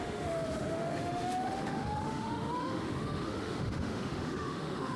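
A motorboat engine drones, its pitch sliding slowly down and then back up, over wind and water noise. The sound cuts off suddenly near the end.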